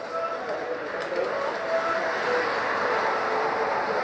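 Steady outdoor background noise with faint, scattered distant voices.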